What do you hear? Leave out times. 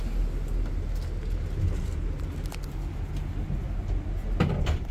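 Steady low rumble of a shuttle coach bus's engine running, heard from inside the bus.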